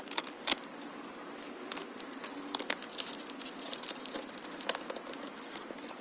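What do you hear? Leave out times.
Rigid plastic photo card sleeves being handled: faint, scattered crinkles, rustles and small ticks as the adhesive seal strips are peeled and the sleeved cards are squeezed into plastic binder pocket pages.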